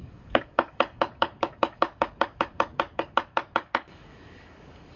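Rapid, even series of hard taps, about five a second, that stops suddenly about four seconds in: a part being knocked against wood to clear out a dirt dauber's mud nest.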